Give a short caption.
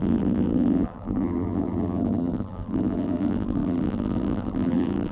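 Enduro motorcycle engine running continuously under changing throttle, dipping briefly again and again as the throttle is eased off and opened again, with scattered clatter.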